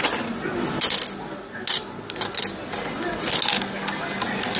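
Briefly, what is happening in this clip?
Small hard plastic toy pieces and a plastic case clicking and tapping as they are handled and set down: a dozen or so sharp clicks at irregular intervals.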